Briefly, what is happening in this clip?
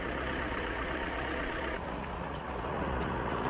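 Pickup truck engines running as the trucks drive slowly past, with indistinct men's voices in the background.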